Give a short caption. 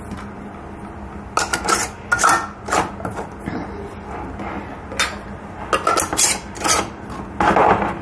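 Metal canning lids and screw bands clicking and clinking on glass mason jars as the lids are set on and the bands screwed down finger tight. A few scattered clinks come first.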